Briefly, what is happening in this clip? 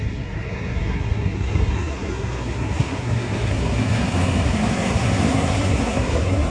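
A low-flying Bangladesh Air Force airplane passes overhead coming in to land.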